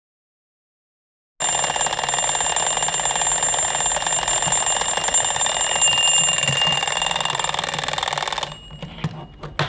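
Twin-bell alarm clock ringing rapidly and steadily, starting about one and a half seconds in. It stops about eight and a half seconds in as it is grabbed and switched off, followed by a few small knocks and a sharp click of handling.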